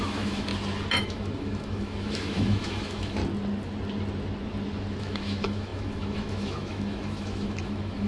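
Kitchen tongs knocking against a nonstick kadai as chicken chaap pieces are lifted out of the oily gravy: a sharp click about half a second in and a smaller one near the middle, over a faint sizzle and a steady low hum.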